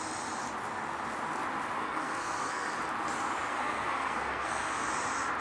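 A steady rushing hiss that grows slowly louder.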